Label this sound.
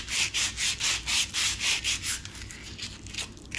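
sandpaper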